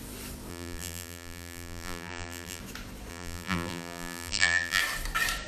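Small metal saucepan being lifted off a gas hob's grate with a cloth: light metal clinks and scrapes, the sharpest with a brief ring about four and a half seconds in, over a faint steady hum.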